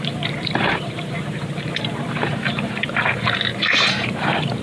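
Wet squelching and crackling of raw blue marlin flesh as hands pull and tear at the cut behind the head, with one louder crackle about four seconds in. A steady low motor hum runs underneath.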